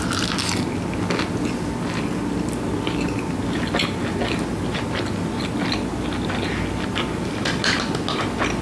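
A person biting into a nori-wrapped scoop of vegan sushi bake and chewing it, with soft crunches and small wet mouth clicks throughout; a few sharper clicks come near the end.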